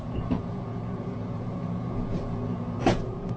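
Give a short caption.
Steady machine hum in a small boat cabin.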